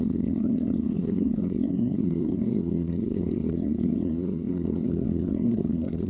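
Sport motorcycle engine idling with a steady low drone.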